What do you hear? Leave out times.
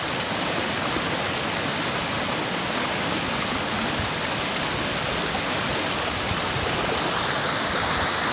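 Water pouring over the crest and down the concrete spillway face of an overflowing dam, making a steady rushing sound.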